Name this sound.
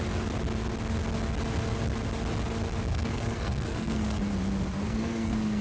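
race car engine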